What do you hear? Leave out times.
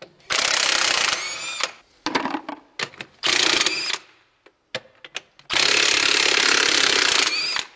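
An impact wrench undoing the wheel nuts on a double-decker bus's rear wheel. It runs in three loud bursts.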